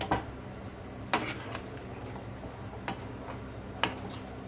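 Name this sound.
spatula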